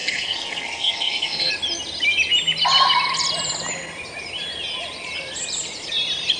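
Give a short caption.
Many birds singing at once, a dense chorus of overlapping high chirps.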